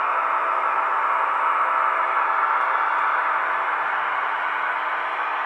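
Roco H0-scale model of a class 628.4 diesel multiple unit running past, its onboard sound decoder playing a steady diesel-engine drone through the small model speaker, heard as an even hiss-like noise.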